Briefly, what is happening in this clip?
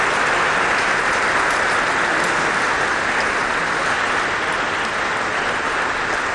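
Audience applauding.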